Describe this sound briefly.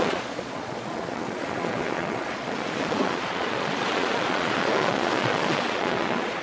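Small waves breaking and washing up a sandy beach.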